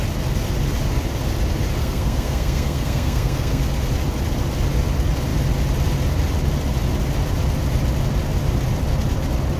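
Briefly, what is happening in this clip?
Big truck driving on a wet highway, heard inside the cab: a steady low engine and road rumble under an even hiss of tyres on the wet road and rain.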